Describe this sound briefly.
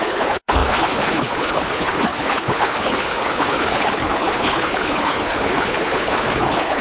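Shallow rocky stream running steadily, with splashing as hands and a bamboo basket are worked through the water.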